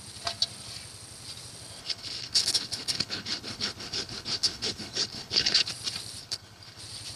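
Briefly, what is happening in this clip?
Old, blunted handsaw rasping in quick strokes through oak roots and soil, with the scrape and crunch of earth.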